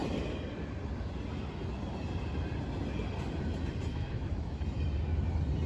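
Double-stack intermodal freight cars of a Florida East Coast Railway train rolling past close by: a steady rumble of steel wheels on the rails.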